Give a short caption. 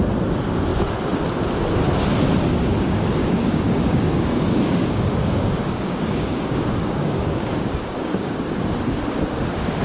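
Whitewater rapids rushing loudly around a kayak, heard close up from the boat, with the churning water and spray buffeting the microphone.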